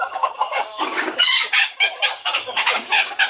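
A flock of Cochin and frizzle bantam chickens clucking, with a quick run of short, sharp calls, about three or four a second, growing louder about a second in.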